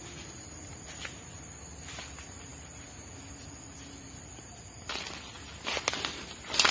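Footsteps crunching through dry leaf litter on the forest floor, starting about five seconds in and irregular, the loudest step near the end. Under them runs a steady high insect drone.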